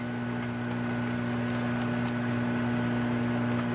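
Microwave oven running: a steady electrical hum with an even whir, while halved purple sweet potatoes cook inside, making what is called "the craziest sound".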